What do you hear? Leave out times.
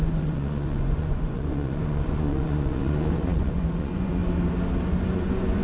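Vauxhall VX220 Turbo's turbocharged 2.0 four-cylinder engine heard from inside the cabin at speed on track.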